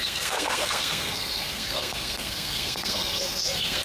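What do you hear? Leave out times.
Morning chorus of many songbirds singing together, a dense, unbroken twittering of high chirps.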